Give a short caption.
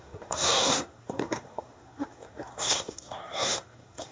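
Close-miked eating of pancit canton (stir-fried instant noodles): wet chewing, lip smacks and mouth clicks in an uneven run, with a few louder slurps or gulps scattered through.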